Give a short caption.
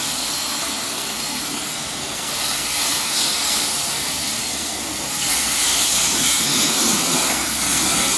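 Pressure washer jet spraying water onto a car's bodywork.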